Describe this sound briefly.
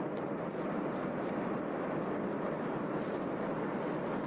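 Steady rushing airliner cabin noise from the engines and airflow, with short crinkles and crackles from a foil potato chip bag being handled.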